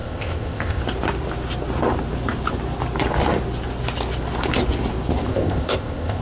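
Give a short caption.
Plastic binder sleeve pages rustling as Pokémon trading cards are slid into their pockets and pages are handled, with scattered light clicks and taps at irregular intervals.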